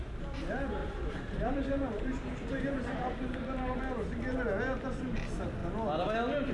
Berlin: Vermessungspunkt Maybachufer / Bürknerstraße - Klangvermessung Kreuzkölln ::: 23.07.2013 ::: 01:50
Berlin, Germany, 23 July, 01:50